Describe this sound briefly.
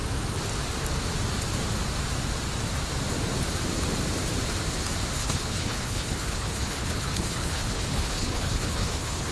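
Fire burning in a fire pit: a steady low rushing with a few small crackles and pops scattered through it.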